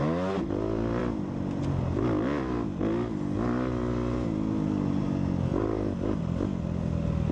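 2014 Suzuki RM-Z250 dirt bike's four-stroke single-cylinder engine revving up and down under riding throttle. It climbs sharply in the first half second, then eases off and picks up again several times.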